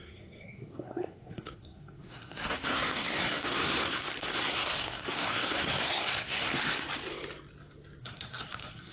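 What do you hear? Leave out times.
A few small sips and swallows from a mug.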